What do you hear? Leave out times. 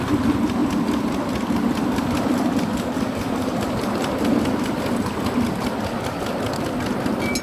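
A 7¼-inch gauge miniature steam locomotive running along the line, heard from just behind it.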